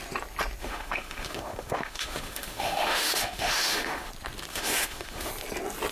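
Close-miked chewing and crunching of sauce-coated fried chicken, with many sharp wet mouth clicks and a louder, longer crunching bite about two and a half to three and a half seconds in.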